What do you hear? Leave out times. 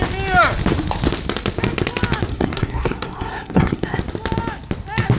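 Paintball markers firing strings of sharp pops across the field, with players shouting in short calls between the shots.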